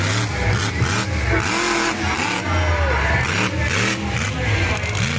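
Monster truck engine revving loudly, its pitch rising and falling several times as the truck drives the dirt arena.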